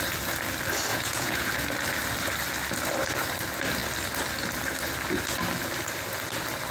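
Sliced onions frying in oil in a kadhai, a steady sizzle with scattered sharp clicks, as they are stirred with a wooden spatula and browned lightly.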